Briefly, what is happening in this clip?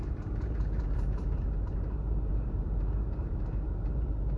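Clicking and gurgling from under the dash of a 2006 Lexus RX400h with the climate control set to floor mode, over a steady low rumble in the cabin. The owner takes it for a failing climate-control servo motor, a blend door or air mix actuator, working the ventilation doors.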